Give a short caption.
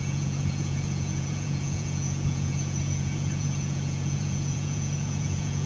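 Heavy semi-truck's diesel engine droning steadily, heard from inside the cab with road noise, under a heavy load.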